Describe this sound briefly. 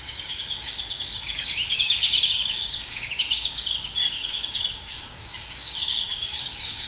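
Forest insect chorus.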